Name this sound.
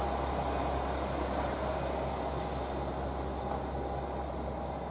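diesel railcar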